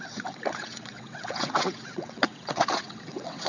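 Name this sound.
water splash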